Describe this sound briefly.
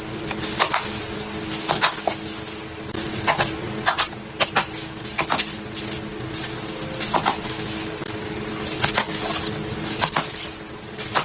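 Large kitchen knife chopping a cooked chicken on a plastic cutting board.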